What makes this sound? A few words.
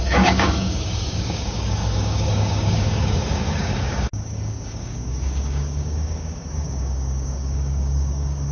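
grill sizzle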